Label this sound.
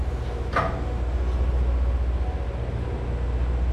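cutting torch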